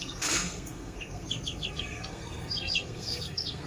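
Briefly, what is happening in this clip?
Chicks peeping continuously: a steady stream of short, high-pitched cheeps, each falling in pitch. Two sharp taps stand out.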